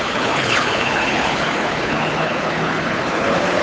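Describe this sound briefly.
Busy downtown street ambience: a steady wash of traffic and passing crowds.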